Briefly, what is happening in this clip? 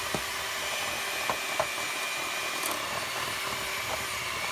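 Electric hand mixer running steadily, its beaters working stiff, crumbly cookie dough as flour is mixed in, with a few sharp clicks scattered through.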